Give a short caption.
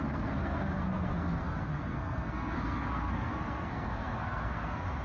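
A motor vehicle passing by.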